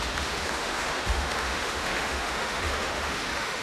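Arena crowd applauding at the end of a boxing bout, a steady wash of clapping throughout.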